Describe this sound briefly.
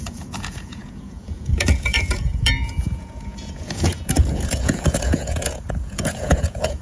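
Flour being sifted through a metal sieve into a bowl, with light taps and rustling.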